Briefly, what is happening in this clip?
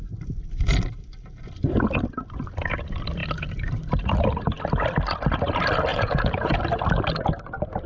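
Water sloshing and gurgling on an underwater camera's microphone, with a few sharp knocks.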